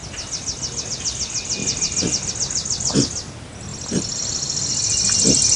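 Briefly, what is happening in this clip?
Outdoor chorus of calling insects.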